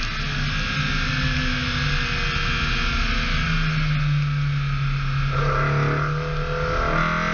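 BMW E30 M3 rally car's four-cylinder engine running hard at speed, with a hiss of tyres and spray on wet tarmac. Its pitch sinks slightly, changes about five and a half seconds in, then climbs steadily as the car accelerates.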